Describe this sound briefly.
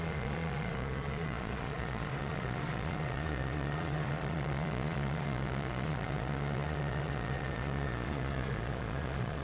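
1979 Scorpion Whip snowmobile's Cuyuna 440 two-stroke engine running steadily under way.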